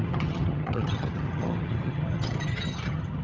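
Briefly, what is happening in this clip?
Metal clinks and clicks of backhoe starter-motor parts and tools being handled during assembly.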